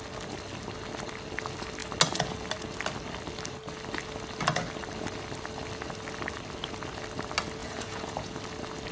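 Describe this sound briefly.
Raw chicken pieces frying gently over low heat in a pan, a steady crackle and sizzle, under a faint steady hum.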